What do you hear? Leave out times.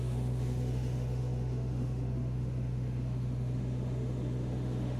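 Engine of a large tracked wood chipper running steadily as the machine is driven along.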